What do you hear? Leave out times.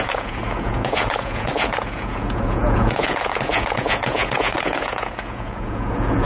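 Small-arms gunfire.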